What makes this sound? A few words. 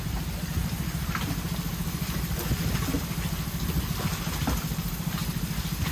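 boat engine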